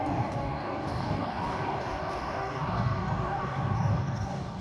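Basketball bouncing on a wooden court during live play, with players' running footsteps, in a large sports hall.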